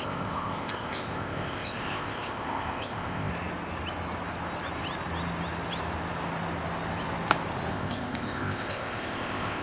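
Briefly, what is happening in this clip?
Outdoor ambience: birds calling repeatedly over a steady background rush.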